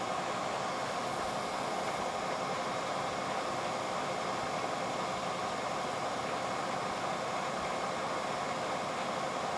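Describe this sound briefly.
Vertical milling machine running steadily with its spindle turning, a constant hum and whir with no pauses.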